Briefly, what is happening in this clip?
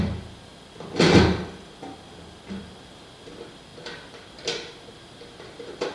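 Portable cartridge gas camping stove being handled and fitted into its hard plastic carrying case.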